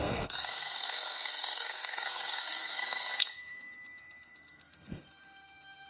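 A short rushing whoosh, then a twin-bell alarm clock ringing loudly and steadily for about three seconds. The ringing is cut off abruptly when a hand presses down on the clock, leaving a faint fading ring and one soft thump about a second and a half later.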